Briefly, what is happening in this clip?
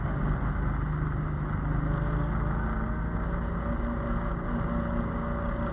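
Stock car's engine running hard at racing speed, heard from a roof-mounted camera under a heavy rush of wind and road noise. The engine note rises and falls as the car works through the turn and down the straight.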